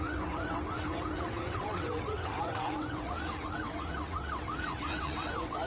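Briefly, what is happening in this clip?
Fire hoses spraying water with a steady hiss over a steadily running pump engine.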